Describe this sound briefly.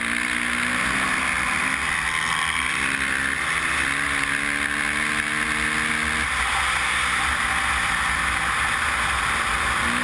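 Honda dirt bike engine accelerating through the gears, its pitch rising and dropping at each shift.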